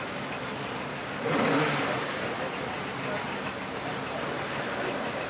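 Subaru Impreza WRC rally car's turbocharged flat-four engine heard at a distance, revving as the car drives the course. About a second in there is a brief, louder rush lasting about half a second.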